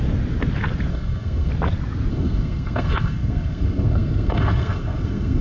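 Wind buffeting the microphone as a steady low rumble, with a few short, light clicks scattered through it.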